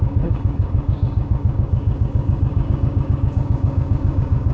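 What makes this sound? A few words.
motorcycle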